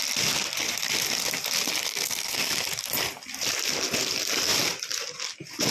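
Plastic packaging bag crinkling and rustling as it is handled and opened and a backpack is pulled out, with louder crackles now and then, the sharpest about five and a half seconds in.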